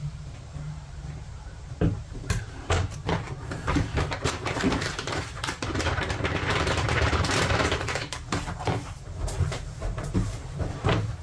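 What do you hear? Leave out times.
Crinkly plastic food packet being handled and shaken.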